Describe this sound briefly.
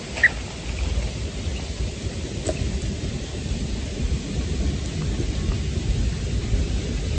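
Wind buffeting the microphone as a steady low rumble with no clear tone.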